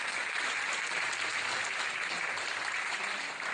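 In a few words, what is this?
audience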